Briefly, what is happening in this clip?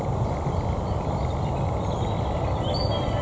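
Small songbirds singing.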